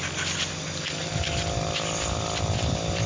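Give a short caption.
Outdoor ambience of a hiker walking on a grassy ridge: wind rumbling on the phone's microphone and light footsteps.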